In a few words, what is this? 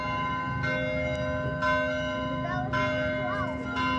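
church bell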